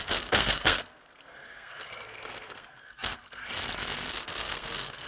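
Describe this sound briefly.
RC car's running gear heard from on board while driving fast, a steady noisy rattle of motor, drivetrain and tyres.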